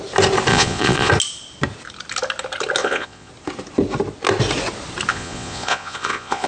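Chocolate milk poured from a cardboard carton into a plastic tumbler, gurgling, with sharp clicks and taps from the carton and cup being handled. Near the end a plastic lid with a straw is fitted onto the tumbler.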